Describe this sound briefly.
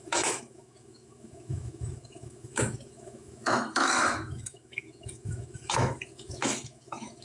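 A wooden spoon knocking and scraping against a nonstick frying pan in a quick, irregular run of sharp knocks as chicken pieces in tomato sauce are stirred.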